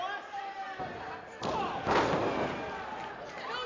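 Two hits in a wrestling ring about half a second apart, the second much louder and echoing briefly in the hall, over shouting voices.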